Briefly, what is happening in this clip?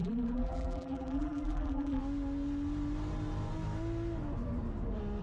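A drift car's engine revving up and down again and again under heavy throttle, with tyres squealing as the car slides.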